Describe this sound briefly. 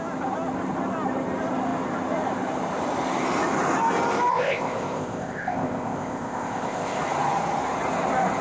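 A house exploding close by.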